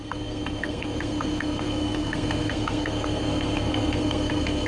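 Truck engine running, heard inside the cab as a steady low rumble and hum, with small irregular ticks and rattles about three or four times a second.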